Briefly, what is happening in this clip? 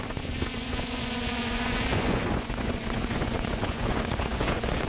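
Multirotor drone's motors and propellers humming steadily, picked up by the camera mounted on the drone, under heavy wind and rotor-wash noise on the microphone.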